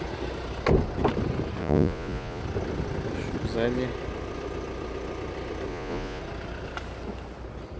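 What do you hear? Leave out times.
Car door and handling noises around a parked Hyundai Santa Fe over a low rumble.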